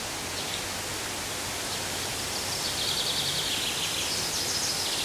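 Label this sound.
songbird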